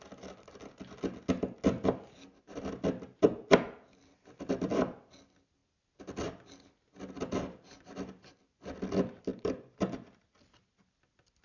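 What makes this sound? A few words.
hand saw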